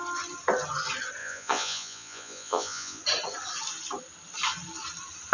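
Wooden spatula stirring chicken pieces through thick masala in a metal kadai, scraping and knocking against the pan about once a second, with the two loudest knocks close together near the end. A faint sizzle of the frying masala runs underneath.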